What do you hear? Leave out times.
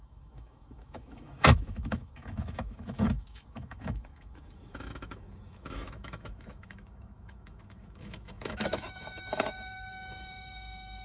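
Clicks and knocks of a Mercedes W123 300TD's interior trim being handled.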